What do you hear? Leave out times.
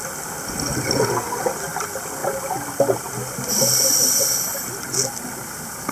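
Underwater sound of scuba regulator breathing.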